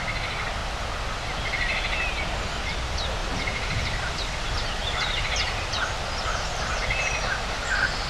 Audun-le-Tiche, Frankreich - wind, birds, frogs, distant machinery
ambience on a former industrial field, now overgrown and mostly abandoned, wind, birds, frogs, distant machinery. Behind the pond the river Alzette disappears in a tube which goes all along Rue d'Alzette in Esch.
(Sony PCM D50, Primo EM272)